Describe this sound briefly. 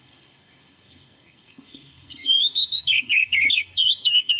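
Orange-headed thrush singing in full voice.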